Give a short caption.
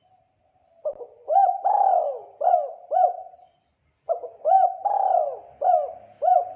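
Spotted dove cooing: five phrases of four or five coos each, every note rising and falling in pitch, with short pauses between phrases.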